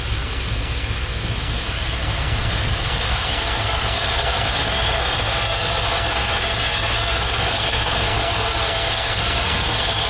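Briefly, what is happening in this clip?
Steam train of GWR Saint class 4-6-0 No. 2999 and four coaches rolling into the platform, its sound building steadily.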